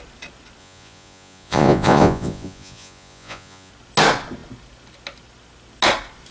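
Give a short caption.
Hammer striking a punch against an electric motor's metal end bell and frame, punching alignment marks on both ends before disassembly.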